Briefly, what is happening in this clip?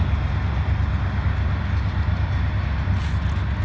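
Freight train hauled by BNSF GE Evolution-series diesel locomotives rolling away: a steady low rumble of engines and wheels on rail that slowly fades.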